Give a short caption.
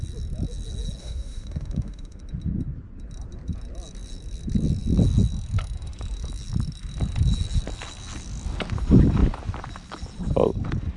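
Spinning fishing reel being cranked with fine clicking as a hooked trout is played on a bent rod, over a steady low wind rumble on the microphone.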